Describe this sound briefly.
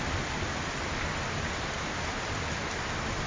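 Heavy rain falling steadily.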